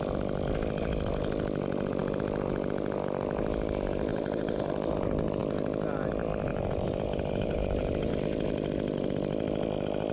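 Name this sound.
chainsaw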